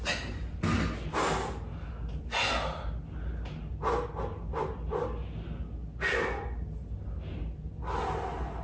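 A man breathing hard during sit-up crunches on an ab bench: short, forceful exhalations and gasps every second or so, with the two loudest near the start.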